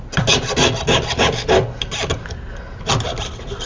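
Jeweler's saw cutting through thin copper sheet, the fine blade rasping in quick, even up-and-down strokes, about five a second. The strokes thin out about halfway through and stop after a last few near the end.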